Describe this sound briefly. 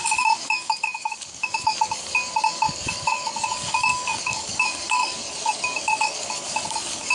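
A small metal bell on a goat jangling irregularly as a group of goats feed and jostle close by, with short scuffing and knocking noises among them.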